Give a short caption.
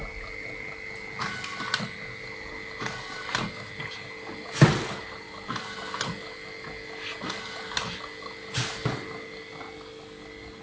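Wrap labelling machine running: a steady motor and conveyor hum.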